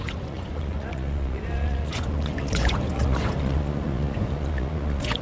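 Shallow seawater splashing as a toddler slaps and flicks it with her hands and a plastic toy rake, several short splashes over a steady low rumble.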